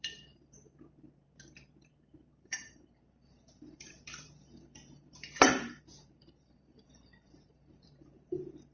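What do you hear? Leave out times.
A metal spoon scraping and tapping on a plate while eating rice, in scattered irregular clicks.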